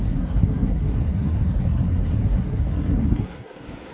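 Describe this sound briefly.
Low, steady rumble of a moving car on the road, with wind on the microphone.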